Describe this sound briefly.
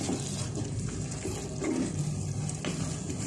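Onion, tomato and spice masala sizzling steadily in a pot over low heat while it is stirred with a wooden spoon, the spoon scraping and knocking against the pot now and then.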